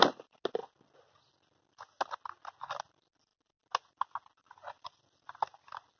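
Plastic tackle box being opened with a sharp click of its lid just after the start. Small clicks and rattles of terminal tackle follow as items are picked out of its compartments.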